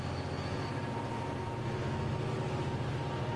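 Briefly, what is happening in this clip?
Freight train passing close by.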